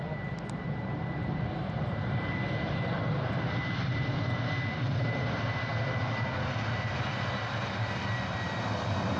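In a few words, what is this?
jet engine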